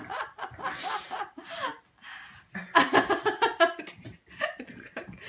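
A person laughing, chuckling in short repeated bursts, loudest about halfway through.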